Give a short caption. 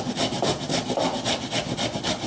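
Carrot being grated on a handheld metal grater.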